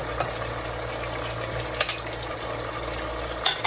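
Metal spoon stirring pork and vegetables in a stainless steel pot, clinking sharply against the pot a few times, the clearest about two seconds in and twice near the end. Underneath, the browning meat sizzles steadily over a low hum.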